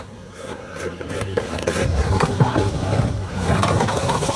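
A modified car's engine revving hard, with sharp cracks in the first second or two and a loud, heavy rumble from about two seconds in.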